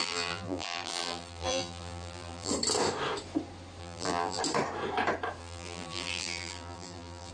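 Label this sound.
ice stirring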